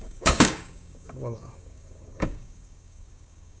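Hand-lever arbor press with a trunnion removal tool pushing the stock trunnion out of an LS rocker arm: two sharp metallic cracks in quick succession about half a second in as the trunnion breaks free. A lighter click follows about two and a half seconds in.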